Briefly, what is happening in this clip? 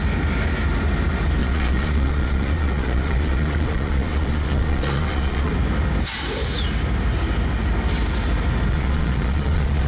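Freight train rolling slowly through a grade crossing, its railcar wheels clanking and now and then squealing, while the crossing signal bells ring steadily.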